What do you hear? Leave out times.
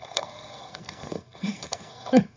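Motorised SmartyKat Hot Pursuit cat toy running, its wand moving under a nylon cover with sharp clicks and rustling as two Bengal cats paw at it. A few short chirp-like vocal sounds come in.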